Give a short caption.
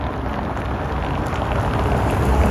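A car driving past on a cobblestone pavement.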